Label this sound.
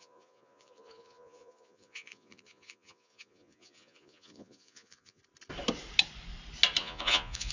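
hand tools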